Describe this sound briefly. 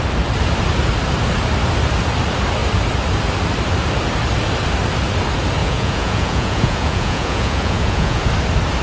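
Floodwater of the swollen Blue Earth River rushing and churning at the Rapidan Dam, a steady, unbroken rush of water.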